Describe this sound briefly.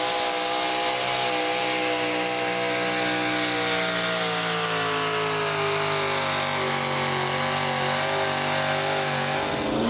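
Engines of modified pulling vehicles running at high, sustained revs while dragging a weight-transfer sled down the track.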